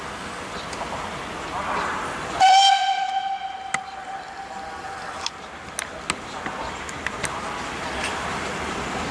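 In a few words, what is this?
steam whistle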